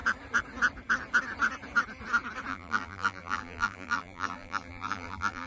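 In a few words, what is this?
duck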